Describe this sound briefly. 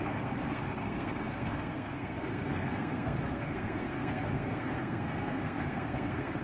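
British Rail Class 31 diesel-electric locomotive's English Electric engine running steadily.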